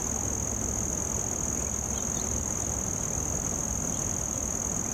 Morning ambient sounds recorded from atop bluff overlooking rapids in Meramec River.